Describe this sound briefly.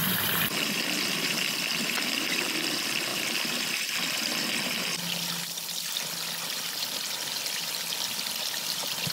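Running water, a steady trickling, splashing flow, with a few small knocks. Its tone changes abruptly a few times.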